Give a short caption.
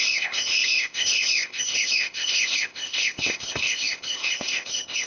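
A pair of grey francolins (teetar) calling.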